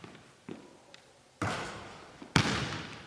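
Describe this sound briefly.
A basketball dribbled on a hardwood gym floor: about seven bounces at uneven spacing, each ringing on in the big hall's echo.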